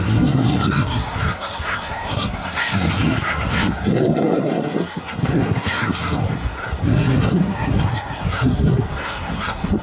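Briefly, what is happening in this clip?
A flock of snow geese calling continuously: a dense, overlapping chorus of short honks.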